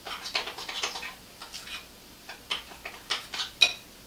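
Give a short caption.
A spoon stirring and scraping through thick mashed-potato batter in a glass mixing bowl.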